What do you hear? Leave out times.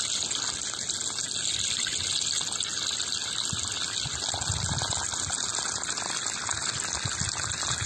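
Water pouring steadily out of a hose onto tilled soil, watering walnut trees; an even, unbroken rush with no pauses.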